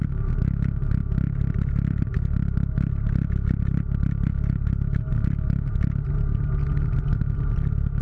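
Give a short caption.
ATV engine running steadily while the machine drives along a rough dirt trail, with frequent small jolts and rattles from the bumpy ground.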